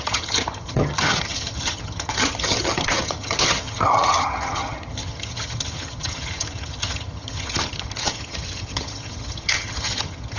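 Plastic shrink wrap being torn open and peeled off a book by hand, crinkling with many sharp crackles and a longer tearing rustle about four seconds in.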